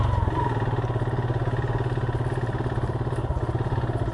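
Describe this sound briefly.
Motorcycle engine running at low speed.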